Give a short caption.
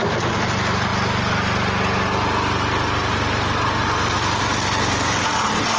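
Vezdekos TS 1000 walk-behind brush mower running under load, its petrol engine going steadily while the blades chop through dense weeds and brush with a constant clatter of stalks and twigs being hit and thrown.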